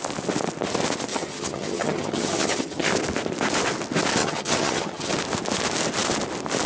Poznan, Piatkowo district, ul. Mateckiego - forgoten phone
forgot the phone was still in recording mode and left it in the pocket. mic rubs against the fabric and picks up all kinds of rustle. sounds from outside of the pocket heavily distorted. walking across the corridor, opening door.
Polska, European Union, 4 January 2013